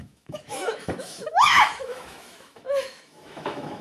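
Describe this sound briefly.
Hearty laughter in repeated bursts.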